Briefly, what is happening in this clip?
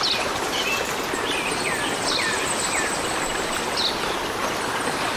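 Steady rush of flowing stream water.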